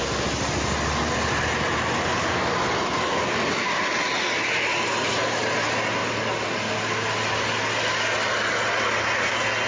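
A large coach bus driving past on wet asphalt: its engine running and its tyres hissing through the water on the road, with a steady low engine hum from about three seconds in as it pulls away.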